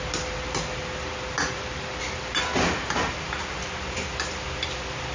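A metal spoon clinking and scraping against a stainless steel bowl of jjajangmyeon noodles: a handful of scattered sharp clicks, the loudest a little over a second in, with a brief rustling noise around the middle.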